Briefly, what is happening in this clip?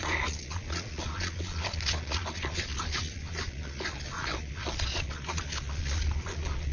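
Golden snub-nosed monkey eating a mandarin orange: faint, irregular small clicks and crackles of chewing and handling the fruit, over a low steady rumble.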